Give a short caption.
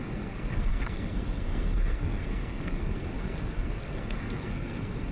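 River current flowing past, with low wind rumble on the microphone.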